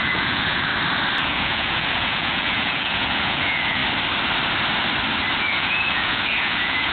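Steady rain, an even hiss, with a small bird giving short chirps several times over it.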